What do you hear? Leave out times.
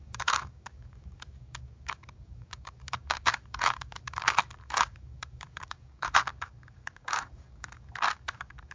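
Plastic 3x3x3 Rubik's cube being turned by hand: an irregular run of sharp clicks and short scraping sounds as its layers are twisted.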